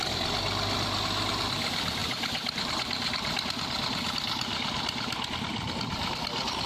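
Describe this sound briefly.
Diesel engine of a Hino-engined wooden tug boat running steadily while it tows a heavy log. Its low drone swells and eases several times as the load and throttle change.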